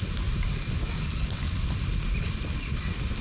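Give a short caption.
Small campfire of dry kindling burning: a low, fluttering rush of flames with a few sharp crackles and pops.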